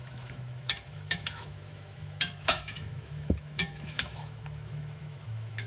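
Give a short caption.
A metal spoon stirring and turning a thick goat and squash stew in an enamelled pot, with a dozen or so irregular knocks and scrapes against the pot, the stew sizzling underneath.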